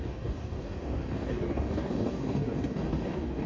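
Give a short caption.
Steel open-top hopper cars of a freight train rolling past, with a steady low rumble from the wheels on the rails.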